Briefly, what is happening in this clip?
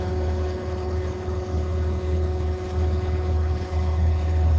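CNC router spindle running with a steady multi-tone whine over a low, wavering hum as a small endmill cuts 304 stainless steel under flood coolant.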